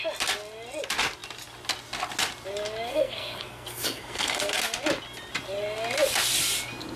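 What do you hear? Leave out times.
Hard plastic toys and bins knocking and clattering as a toddler rummages through a plastic toy storage organizer: a string of sharp knocks spread through the clip. Short rising vocal sounds from the child come in between.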